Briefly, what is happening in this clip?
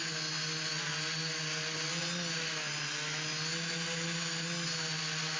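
iDEAFLY IFLY-4S quadcopter's motors and propellers humming steadily in flight, the pitch rising and dipping a little now and then.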